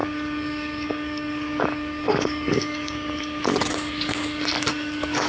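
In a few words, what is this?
hum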